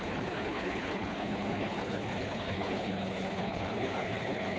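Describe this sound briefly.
Y500-series electric train running in a tunnel, heard from inside the car.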